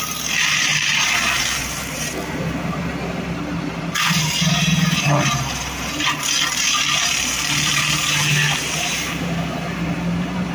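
Hydraulic stump grinder's cutter wheel chewing into a wood stump in two long grating bouts, with a few sharp knocks. Under it the compact loader's engine runs steadily at about three-quarter throttle, driving the grinder's hydraulic motor.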